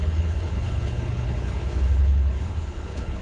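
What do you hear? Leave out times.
Ride noise inside a moving bus: a steady deep rumble from engine and road that swells and eases, with a faint high whine coming and going.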